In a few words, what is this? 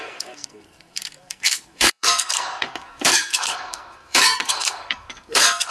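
gunshot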